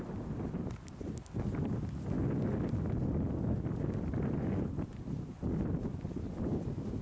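Wind buffeting the camera's microphone in gusts, with the dull thud of footsteps on the path underneath.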